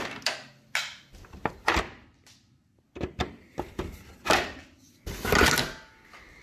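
Hard plastic clicking, knocking and scraping as a pickup truck's grille and header panel are worked loose from their clips by hand: a run of separate sharp knocks, with a longer scrape near the end.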